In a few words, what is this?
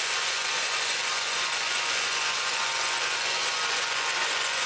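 lawn mower engine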